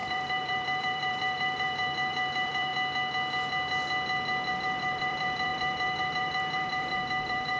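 Dutch level-crossing warning bell ringing in a rapid, even series of strokes, about four a second: the crossing is closed with its barriers down.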